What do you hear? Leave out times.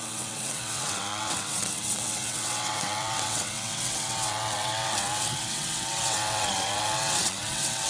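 Redmax two-stroke gas string trimmer running, its engine pitch rising and falling over and over as the throttle is worked while cutting grass, growing louder as it comes closer.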